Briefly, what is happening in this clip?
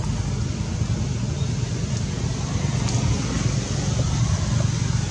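A steady low rumble with a faint hiss above it, running evenly throughout.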